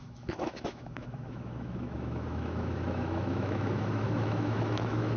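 Blizzard electric desk fan switched on with a few clicks at its rear switch, its motor hum and blade whoosh building up over a couple of seconds as it spins up, then running steadily. It is running without oscillating, with the lever up, the setting said to make it sound better.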